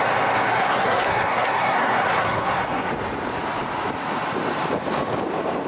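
A heavy wrecker truck's engine runs under load while it pulls a chain on a braced timber truss assembly. The engine note eases off about two and a half seconds in. A few sharp cracks come from the lighter wooden braces, which are starting to come apart under the pulling force.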